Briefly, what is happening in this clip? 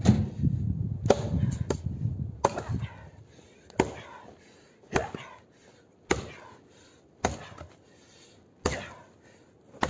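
Bellota axe chopping into a green pine log.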